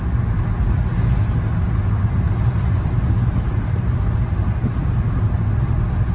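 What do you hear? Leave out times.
Car cruising at a steady speed, heard from inside the cabin: a steady low rumble of engine and tyres on the road.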